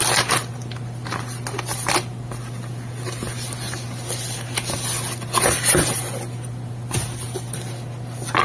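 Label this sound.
plastic bag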